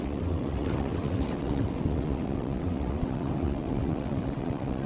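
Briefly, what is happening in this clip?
Ocean surf washing on a beach, a steady rushing noise, with wind buffeting the microphone.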